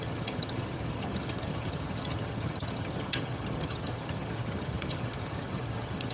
Sound of wood charcoal slow burning. very clean recording.